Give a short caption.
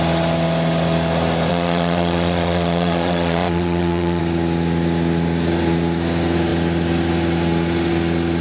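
Cessna 172's piston engine and propeller running at full takeoff power, heard from inside the cabin: a loud, steady drone through the takeoff roll and initial climb.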